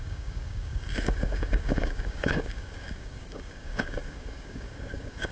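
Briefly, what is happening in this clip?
Water splashing and slapping against the hull of a plastic sit-on-top kayak being paddled through small wind-driven waves, in irregular splashes and knocks.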